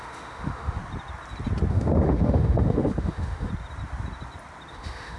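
A gust of wind buffeting the phone's microphone: a low, crackling rumble that builds about half a second in, is loudest around the middle and fades away before the end.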